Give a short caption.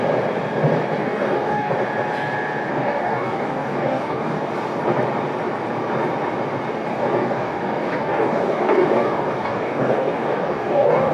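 Running sound inside an E233 series electric train's motor car: steady wheel-on-rail rumble with a few rail-joint clacks.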